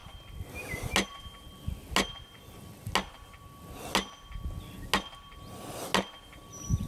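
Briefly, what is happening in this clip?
Sledgehammer blows on a wooden block capping a steel chain-link gate post, driving the post down into soft, sandy soil.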